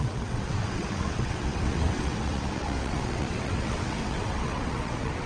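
Mercedes-Benz city bus running as it draws up to a stop alongside, over a steady low rumble of street traffic.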